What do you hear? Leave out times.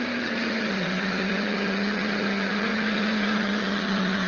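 Turbocharged diesel engine of an International Pro Stock pulling tractor running hard under load while it pulls the sled.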